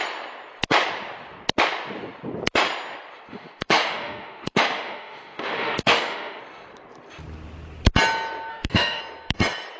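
Springfield 1911 RO Elite Operator pistol in 10mm firing: seven single shots about a second apart, each trailing off in an echo. About eight seconds in, a quicker string of shots follows, with steel targets ringing after each hit.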